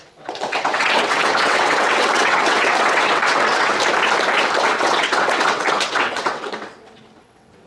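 Audience applauding: many hands clapping, starting about half a second in, holding steady, then dying away about seven seconds in.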